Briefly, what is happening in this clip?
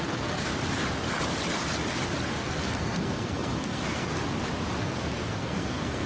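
Steady rushing roar of a river in heavy flood, its fast brown water churning and pouring over and past obstructions.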